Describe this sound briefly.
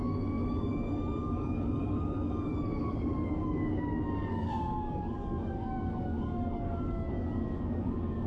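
Fire engine running with its siren on a fast, steady yelp.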